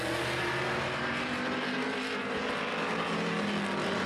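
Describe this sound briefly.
Pack of street stock race cars' engines running hard around an oval, the pitch rising and falling continuously as the cars accelerate, lift and pass. Loud and steady throughout.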